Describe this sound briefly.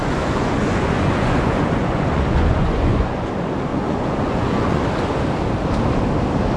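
Heavy surf of a rough sea washing steadily onto the shore, with wind buffeting the microphone.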